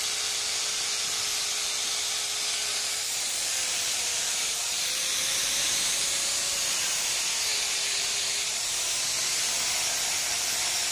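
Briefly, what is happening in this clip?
Electric angle grinder with an abrasive disc sanding the steel muffler of a Yamaha Mio Sporty exhaust pipe. The steady grinding hiss runs throughout, and the motor's whine wavers up and down in pitch.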